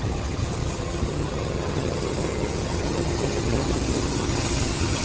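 Road traffic close by: a bus's engine rumbling as it passes, with road noise growing stronger near the end.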